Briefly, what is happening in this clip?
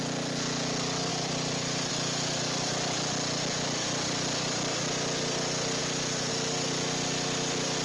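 Craftsman riding lawn mower's engine running steadily and loudly as the mower drives through shallow swamp water.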